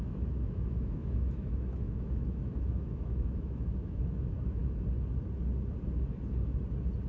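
Steady low rumble of cabin noise inside a Boeing 717 airliner descending on approach to land, from the airflow and its two rear-mounted Rolls-Royce BR715 turbofans.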